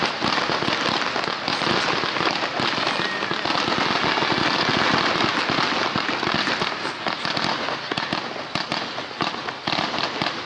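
Starmine fireworks: several columns of rising comets and small shells fired in quick succession, making a continuous dense rush of rapid pops and crackles. The volley thins out a little near the end.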